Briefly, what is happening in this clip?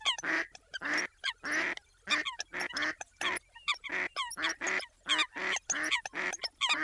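A flock of mallards and Eurasian coots calling.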